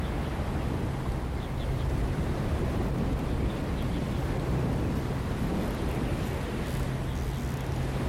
湖井頭, Lieyu Township - Birds singing and waves
At the beach, Sound of the waves, Birds singing
Zoom H2n MS +XY
福建省, Mainland - Taiwan Border, 4 November 2014